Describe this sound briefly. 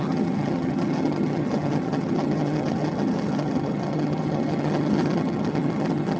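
Steady drone of a Boeing 767-300ER's jet engines and rushing airflow, heard from inside the passenger cabin as the airliner climbs after takeoff.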